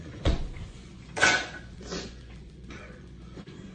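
Household handling noises: a knock about half a second in, then a short scraping rustle about one and a half seconds in and a fainter one soon after.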